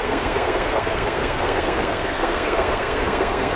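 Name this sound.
river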